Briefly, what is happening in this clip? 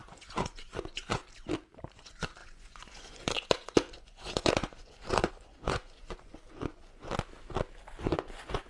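Ice being crunched and chewed close to a lapel microphone: a continuous run of irregular, crisp crunches.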